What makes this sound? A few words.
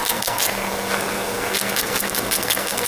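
sanding stick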